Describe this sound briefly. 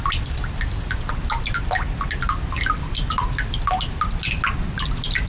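Water dripping into the stone basin of a Shinto shrine's temizuya (purification fountain).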